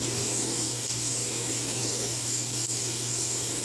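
Steady whirring noise of a small motor with a constant low hum, and two faint ticks, one about a second in and one near three seconds.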